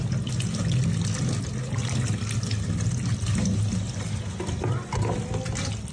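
Kitchen tap water running steadily onto raw beef in a stainless steel sink while hands rub and rinse the meat, with a brief knock about five seconds in.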